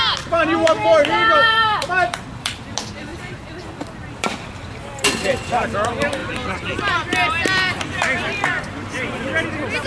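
High-pitched young voices shouting and cheering at a softball game, in two spells, with a single sharp crack a little before the middle and a couple of fainter clicks just before it.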